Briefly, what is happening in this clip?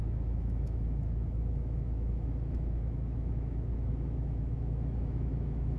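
A truck's engine and tyre noise heard from inside the cab while driving.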